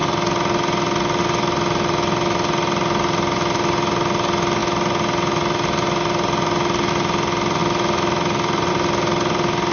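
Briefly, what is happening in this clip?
Constant hum with several steady tones over hiss, unchanging throughout: machine or electrical noise on the soundtrack of a silent 8mm film transfer, not sound of the trains pictured.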